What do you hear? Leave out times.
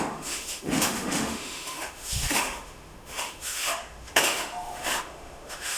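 A hand trowel scraping and clinking as cement mortar is scooped from a metal bucket and pressed and smoothed into a wall chase: a run of irregular scrapes and knocks.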